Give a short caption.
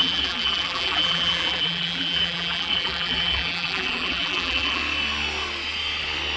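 Electric 450-size RC helicopter (Flywing FW450 V3 mechanics with a two-bladed main rotor) in flight: a steady high whine over a low rotor hum.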